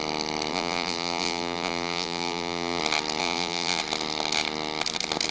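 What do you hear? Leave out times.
YesWelder DP200 MIG welding arc running in pulse mode: a steady buzzing hum made of many even tones.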